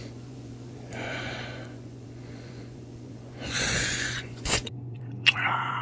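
Close-miked eating sounds: soft breaths and chewing over a low steady hum, with a stronger breath or rustle around three and a half seconds in and two sharp clicks shortly after.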